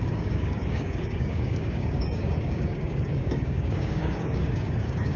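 Steady street traffic noise of motor scooters and motorbikes riding close alongside a moving bicycle, a continuous low rumble.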